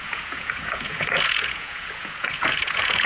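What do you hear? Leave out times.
Irregular small knocks, clicks and rustles on and around a kayak as a person and gear move about it, over a soft hiss.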